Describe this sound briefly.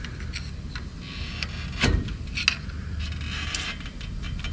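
Scattered light metallic clicks and ticks of a hex key working a brake caliper bolt loose.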